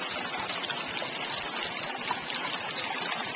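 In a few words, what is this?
creek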